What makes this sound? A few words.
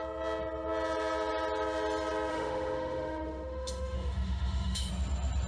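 train horn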